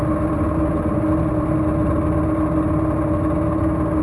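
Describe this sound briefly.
1983 Mercury Classic 50 hp two-stroke outboard running steadily at low speed.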